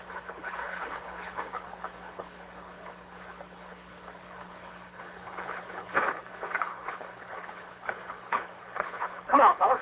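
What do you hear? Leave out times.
Horses' hoofbeats, irregular knocks and clatter, over the steady hum and hiss of an old film soundtrack.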